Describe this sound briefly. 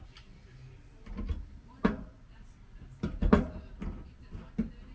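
A cordless drill running in short bursts as a shower fixture is screwed to a cedar wall panel, with scattered clicks and knocks of the metal rail and brackets being handled and fitted.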